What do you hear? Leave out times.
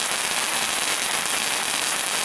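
Red Wire 'Cone of Crackling' cone fountain firework burning.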